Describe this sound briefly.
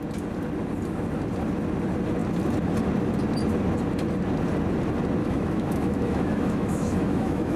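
Steady cabin noise of an Airbus A380 at cruise: the low roar of air rushing past the fuselage and the engines, with a faint steady hum.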